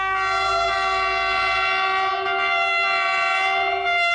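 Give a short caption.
Multi-tone air horn of a GM (EMD) diesel locomotive.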